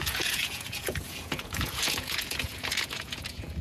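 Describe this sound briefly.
A fish trap being emptied and the catch handled: irregular knocks and rattles, with short rushing bursts throughout.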